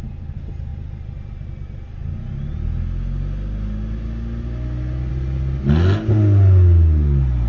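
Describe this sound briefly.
2014 Mercedes-Benz CLA 250's turbocharged 2.0-litre four-cylinder.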